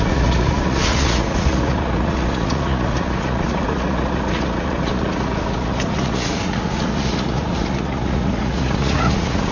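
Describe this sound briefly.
Car engine and road noise heard from inside the cabin, a steady low rumble with a couple of brief knocks.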